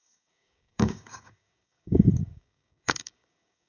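Handling noise from the tablet recording: a sharp knock about a second in, a low rubbing thump around two seconds, and a short click near the end as the device is moved and gripped.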